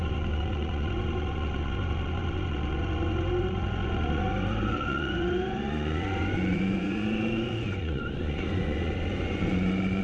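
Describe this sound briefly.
Motorcycle engine running over steady wind and road noise on the moving bike.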